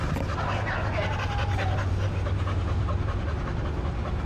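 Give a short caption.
Several dogs panting, over a steady low hum.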